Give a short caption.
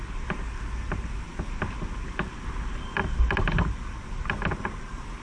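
Small waves lapping among concrete breakwater tetrapods, making irregular sharp plops and clicks, several in quick pairs.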